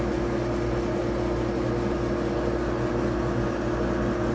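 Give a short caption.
Laser engraving machine running as it engraves a glass bottle turned on a rotary attachment: a steady mechanical hum with a few constant low tones.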